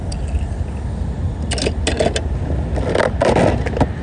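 Handling noise of small die-cast toy cars over a steady low rumble: a few light clicks about halfway through, then a louder scrape and clatter as the toys are set down on a rough concrete ledge.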